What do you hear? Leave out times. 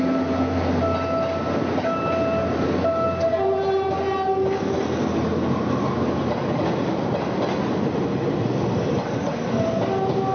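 Philippine National Railways train sounding its multi-note horn several times.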